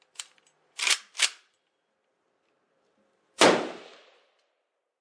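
A single loud shot from an Arsenal SLR-106UR AK pistol in .223/5.56, fired through its muzzle brake about three and a half seconds in, its report dying away over nearly a second. Before it come a few small clicks and two sharp metallic clacks as the pistol is handled.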